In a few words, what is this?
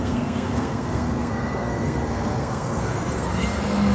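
model airplane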